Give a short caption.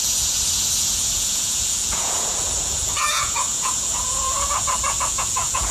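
Hens in a chicken run calling.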